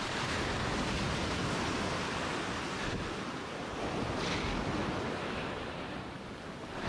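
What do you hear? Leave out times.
Breaking surf washing in around a microphone held low at the water's edge, with wind buffeting the microphone.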